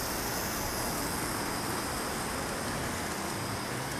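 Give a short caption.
H0-scale model trams running on a layout: a steady whirring rumble of small electric motors and wheels on the track.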